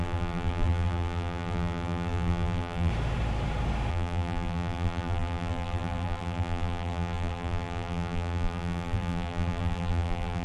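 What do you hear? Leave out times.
Piper PA-28 light aircraft's piston engine and propeller droning steadily on final approach, heard inside the cockpit.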